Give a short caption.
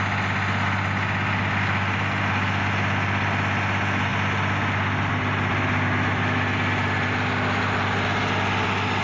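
John Deere tractor engine running steadily while powering a John Deere 214T square baler.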